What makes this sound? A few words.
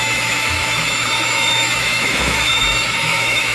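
hand mixer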